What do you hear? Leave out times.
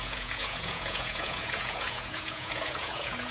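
Tap water running hard onto noodles in a perforated metal colander, pouring through and splashing into a metal basin of water below. The rush starts suddenly.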